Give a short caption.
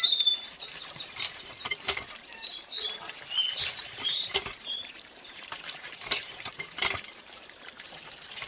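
Birds chirping in short runs throughout.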